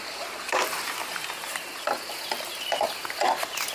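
Several sharp, separate knocks and clinks, the loudest about a second in: steel climbing irons biting into and knocking against a wooden utility pole as a lineman steps up it.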